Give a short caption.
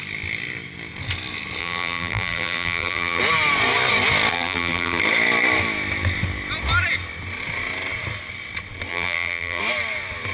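Small 65cc two-stroke motocross bike engines revving, their pitch rising and falling again and again, with voices mixed in.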